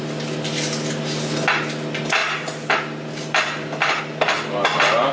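Butter being rubbed over the bottom of a glass Pyrex baking dish, with irregular light knocks and scrapes of glass as the dish is handled on a stone counter, over a steady low hum.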